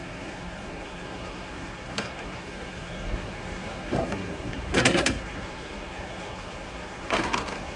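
A steady machine hum, with several short scraping and knocking handling noises, the loudest cluster about four and a half seconds in.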